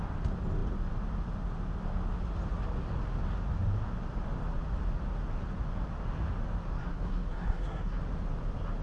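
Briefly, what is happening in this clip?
Road traffic at a busy city intersection: a steady low rumble of car engines and tyres.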